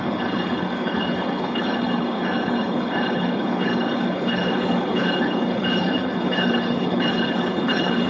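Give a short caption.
Metrolink commuter train approaching the station, its rumble growing steadily louder as it nears.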